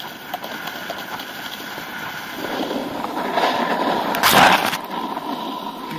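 Snowboard sliding and scraping over packed snow, with wind rushing on the microphone; the noise builds through the middle and peaks in a short, loud burst about four and a half seconds in.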